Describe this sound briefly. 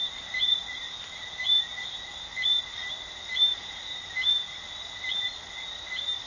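Jamaican treefrogs calling at night.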